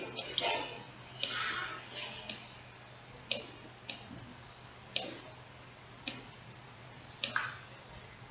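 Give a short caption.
Computer mouse buttons clicking: faint, single sharp clicks at irregular intervals, about fifteen in all, over a low steady hum.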